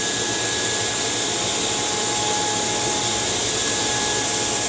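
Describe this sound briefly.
Steady hiss of a portable carriage-mounted cutting torch cutting steel plate.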